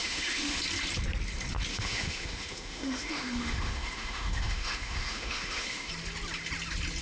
Salkeld Rd, Langwathby, Penrith, UK - Water Running through Drain, Crows in the Background
A short recording of water running through an underground drain in Langwathby after heavy rainfall. Recorded using the internal microphones of the Zoom h1. The sound of voices and crows can also be heard.
England, United Kingdom